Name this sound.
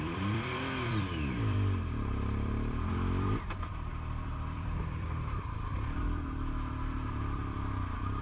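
UTV engine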